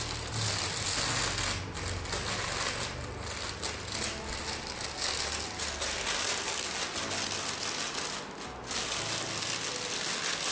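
Clear plastic packaging crinkling and rustling as it is handled and pulled off a boxed plastic spice-container stack, a steady run of irregular crackles.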